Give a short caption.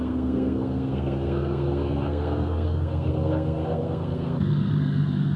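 Spitfire's V12 piston engine running in flight with a steady, deep drone.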